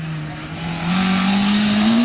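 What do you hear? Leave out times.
Citroën C2 R2 Max rally car's four-cylinder engine revving hard, its pitch climbing and dropping again and again through gear changes.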